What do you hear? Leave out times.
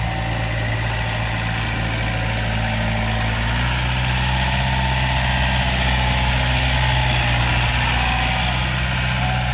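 Yanmar compact tractor's diesel engine running at low speed as the tractor creeps through a course, its pitch shifting a couple of times with throttle changes and growing louder as it comes closer.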